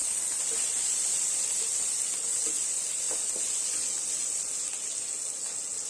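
Sliced onions sizzling steadily in hot oil with cumin seeds in a kadai, in the first minutes of frying.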